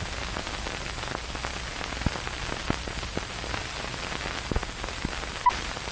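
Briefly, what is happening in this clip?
Hiss and scattered clicks and pops of an old film print's soundtrack running over blank leader.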